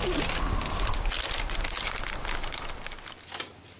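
Plastic bait bag crinkling and rustling in quick, sharp crackles as a soft-plastic bait is dug out of it, over a low wind rumble on the microphone. It all stops suddenly about three seconds in, leaving near silence.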